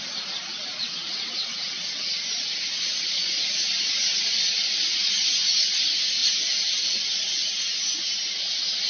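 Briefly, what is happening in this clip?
A dense, unbroken high-pitched chatter from a huge flock of red-billed queleas, made of countless overlapping chirps.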